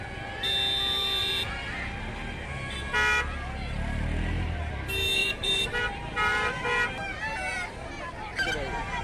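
Vehicle horns honking over a crowd's steady chatter: one long honk about half a second in, a short one a few seconds later, then a run of short toots. A vehicle engine runs past in the middle.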